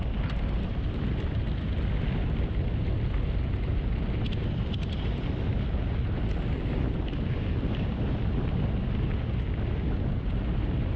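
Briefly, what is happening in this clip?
Wind buffeting the microphone of a camera moving fast along a gravel path, mixed with tyre rumble on the gravel: a steady, dense rushing noise with a few faint clicks.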